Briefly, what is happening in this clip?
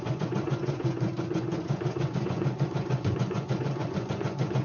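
Elyana computerized embroidery machine stitching steadily, its needle bar running at a rapid, even pace as the hoop moves under it. This is a test run during servicing for a bobbin case that kept jumping out, and the machine is stitching without interruption.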